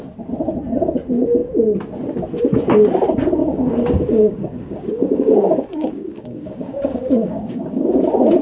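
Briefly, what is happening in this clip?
Racing pigeons cooing continuously, their overlapping coos filling the whole stretch, with scattered sharp clicks over them.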